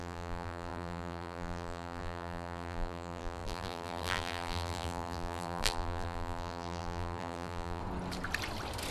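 Shallow pond water splashing and dribbling as it is struck with a stick, with sharper splashes about three and a half, five and a half and eight and a half seconds in, the loudest at six.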